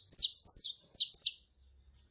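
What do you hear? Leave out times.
Saffron finches, a female calling and a male singing.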